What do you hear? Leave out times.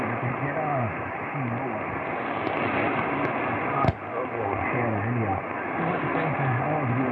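Shortwave AM broadcast on 6200 kHz heard through a Belka-DX receiver: a voice buried in steady static hiss, too weak for words to be made out.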